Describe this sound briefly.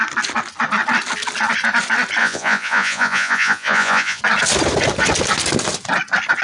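A flock of domestic ducks quacking and chattering in rapid short calls.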